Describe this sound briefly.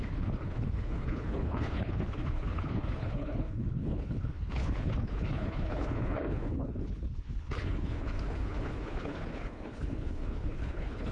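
Wind rushing over the camera microphone, mixed with the tyre roar and rattle of a mountain bike running fast down a dirt trail.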